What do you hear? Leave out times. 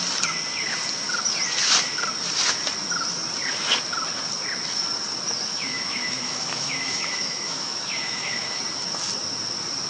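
Steady high-pitched insect drone.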